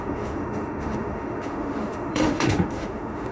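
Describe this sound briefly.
Paper towel and toilet paper rustling as they are handled and sliced with a sharp knife: a handful of short, crisp swishes, with a few sharp clicks in between, over a faint steady hum.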